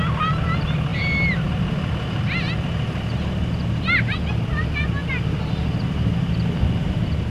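A steady low rumble with a few short, high-pitched chirping calls over it.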